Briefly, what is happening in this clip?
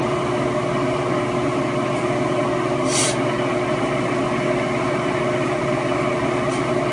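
A steady mechanical hum with several fixed pitches, unchanging throughout, with a few faint scattered ticks.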